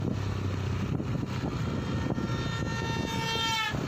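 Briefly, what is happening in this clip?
Yamaha motorcycle engine running steadily at road speed, with wind rush on the microphone.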